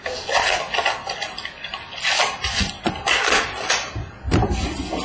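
A foil-wrapped trading card pack being opened and the cards handled: a string of irregular crinkles and clicks from the foil wrapper and the stiff cards.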